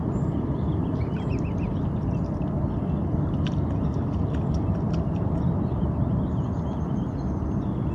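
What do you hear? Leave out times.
Mute swans and cygnets dabbling and feeding at the water's surface, with small splashes and bill clicks.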